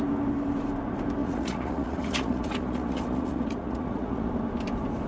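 A car running at road speed: a steady engine drone over road noise, its pitch dipping slightly about two thirds of the way through.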